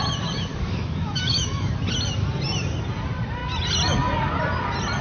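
Birds calling in short bursts of high chirps, three or four times, over a steady low rumble.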